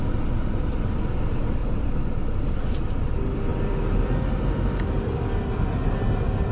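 Car driving, its engine and tyre rumble heard from inside the cabin. A faint steady tone joins about halfway through.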